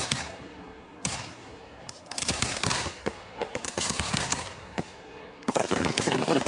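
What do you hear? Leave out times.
Finale barrage of a professional fireworks display: rapid volleys of shells and cakes firing and bursting in quick succession, with crackling.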